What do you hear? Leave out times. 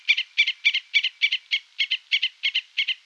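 White domestic ducks quacking in a long series of short quacks.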